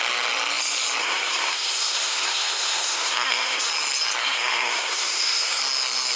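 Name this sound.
rotary tool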